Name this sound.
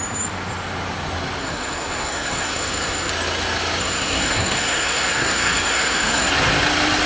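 vehicle engine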